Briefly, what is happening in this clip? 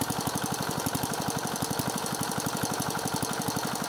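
Z170F single-cylinder air-cooled Chinese diesel engine running steadily with a rapid, even knock of its firing strokes, its fuel-injection plunger and nozzle freshly reset.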